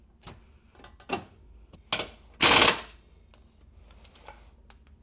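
A few metal clanks as the bumper crash bar is worked into line, then a cordless impact tool hammering a bolt in one short burst about two and a half seconds in.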